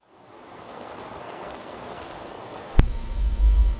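A faint hiss fades in, then about three seconds in a click is followed by a loud, steady low electrical hum, mains hum in the recording.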